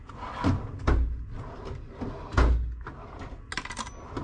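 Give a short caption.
Metal hand tools such as wrenches, screwdrivers and pliers clinking and clattering as they are sorted into tool chest drawers, with drawers thudding open and shut. The knocks and clinks come irregularly, a few louder thuds among them.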